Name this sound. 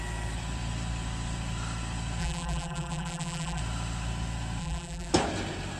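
tractor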